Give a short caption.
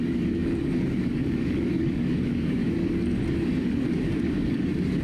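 Cabin noise inside a Boeing 787-8 taxiing: its GEnx turbofan engines running at low taxi thrust, heard through the cabin as a steady hum with a few low tones over an even rush.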